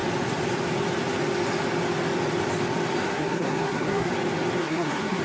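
Steady hum inside a stationary car with its engine running, with a faint steady tone through it.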